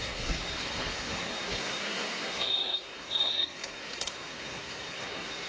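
Steady hiss of rain, with two short high beeps about half a second apart from a Honda scooter's keyless smart-key system a few seconds in, followed by a few clicks of its ignition knob being worked.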